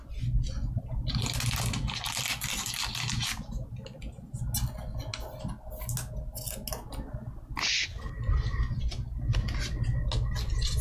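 Chrome trading cards being handled by hand: a run of soft clicks and the rustle of card stock sliding against card stock, with two louder sharp clicks, one about seven and a half seconds in and one near the end.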